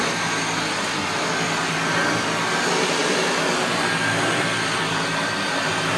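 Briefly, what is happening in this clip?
Hoover Junior U1012 upright vacuum cleaner running steadily, a continuous motor hum and rush of air.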